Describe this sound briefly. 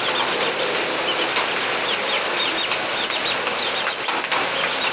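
Steady rain hiss, with chickens clucking now and then over it.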